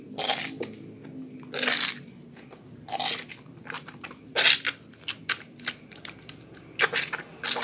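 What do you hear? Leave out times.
Bare hands squeezing and kneading soaked Lervia milk soap in a basin of thick lather.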